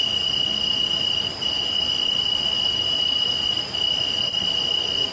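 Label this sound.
cricket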